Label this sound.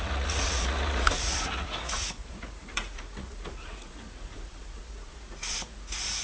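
spray gun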